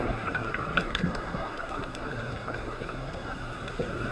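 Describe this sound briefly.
Steady hiss and crackle of water with scattered small clicks, recorded underwater by a diving camera.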